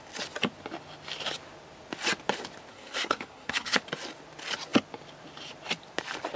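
A stack of 1990 Upper Deck Looney Tunes Comic Ball trading cards being flipped through by hand: card stock sliding and snapping in light, irregular clicks and rustles.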